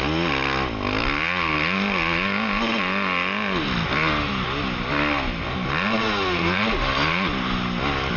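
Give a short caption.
Yamaha YZ250F four-stroke single-cylinder dirt bike engine revving hard, its pitch climbing and falling over and over as the rider accelerates, shifts and rolls off through the corners, with a few sharp knocks.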